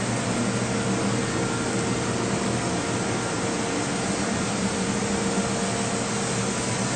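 Steady hiss with a low mechanical hum, like a fan or blower running, unchanging throughout.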